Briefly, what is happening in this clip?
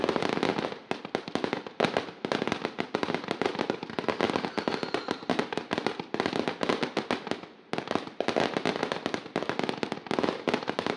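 Aerial fireworks going off in a dense, rapid barrage of bangs and crackling.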